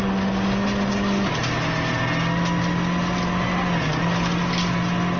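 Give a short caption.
Rally car engine at high revs, heard from inside the cockpit, held at a near-constant pitch.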